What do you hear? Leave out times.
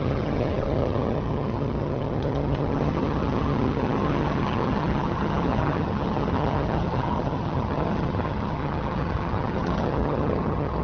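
City street traffic: a continuous rumble of passing car engines and tyres on the road.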